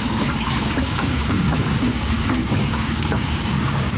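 Overheated AGM batteries in a motorhome's battery bay hissing and sizzling as they boil in thermal runaway, over a steady low rumble, with a few light knocks as they are handled.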